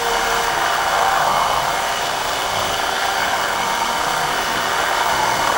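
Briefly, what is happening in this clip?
Room tone.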